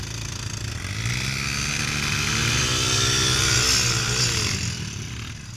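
ATV (quad bike) engine revving up as it pulls away across sand, its pitch rising for a few seconds and then dropping off about four and a half seconds in, with wind and sand hiss over it.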